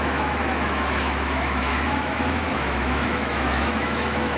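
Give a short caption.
Diesel engine of a LOVOL front wheel loader running steadily as the machine drives, with a constant low drone.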